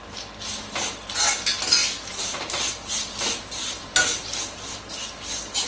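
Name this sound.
spoon stirring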